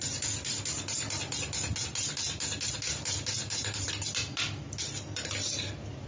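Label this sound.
spoon and bowl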